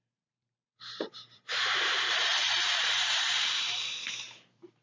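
A long, loud breathy hiss of about three seconds as a vape is drawn on hard, after a couple of short breaths about a second in.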